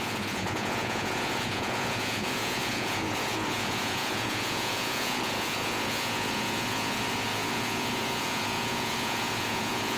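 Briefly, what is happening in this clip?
Drag-racing motorcycle engines running and revving, their pitch repeatedly rising and falling.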